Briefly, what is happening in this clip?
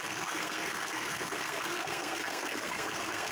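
Shallow stream running over stones in a steady rush, with a few short splashes and thuds as rubber boots wade through the water.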